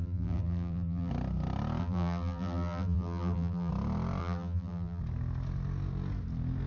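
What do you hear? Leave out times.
ATV engine revving up and down again and again under load on a steep climb, with clattering and knocking of the machine over rocks and roots.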